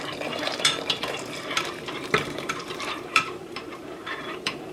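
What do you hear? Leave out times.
Metal spoon stirring in a glass measuring cup, clinking and scraping against the glass over and over, as hot water is worked into melted emulsifying wax and oils to emulsify a lotion.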